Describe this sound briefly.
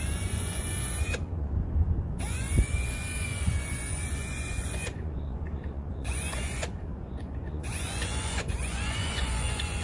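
Electric drill spinning up with a rising whine and running in several short bursts, stopping in between, as holes are drilled in the knife's handle pieces.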